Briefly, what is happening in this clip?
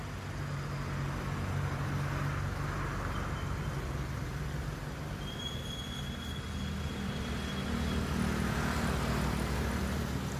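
Road traffic: vehicles passing one after another with engines running and tyre hiss rising and fading.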